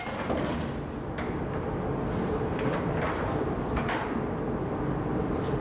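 A horizontal water mill grinding maize: a steady rumble and hum from the turning millstone, broken by sharp knocks and clicks at irregular intervals.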